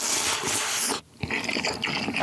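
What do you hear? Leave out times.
Close-miked eating of spicy instant ramen.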